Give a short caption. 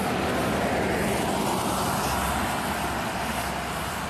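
Street traffic: a car driving past on the road.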